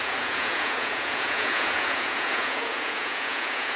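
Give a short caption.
Heavy tropical rain pouring onto a paved street and the surrounding roofs and trees, a steady even hiss.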